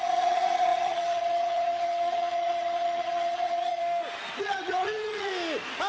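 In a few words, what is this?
commentator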